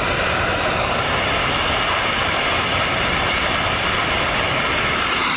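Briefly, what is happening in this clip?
Carrier fighter jet's engines running at high power on the flight deck, a loud, steady jet roar.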